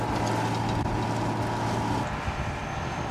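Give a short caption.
Matrot M41 sugar beet harvester at work, its air-cooled six-cylinder Deutz engine and lifting machinery running, mixed with a John Deere tractor driving alongside.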